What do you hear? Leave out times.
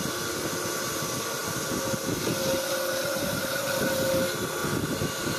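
Bench polishing motor running steadily, spinning a small grinding bit in its spindle as a fossil giant-clam shell donut pendant is ground at its inner rim.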